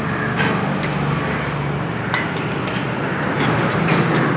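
Road traffic: a motor vehicle running close by with a steady low hum, swelling a little near the end as it passes.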